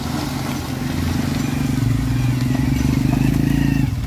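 Motor vehicle engine running steadily at a low, even pitch, dipping briefly about four seconds in.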